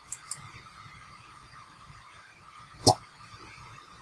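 Computer mouse clicking: two faint clicks just after the start and a single louder click about three seconds in, over quiet room tone.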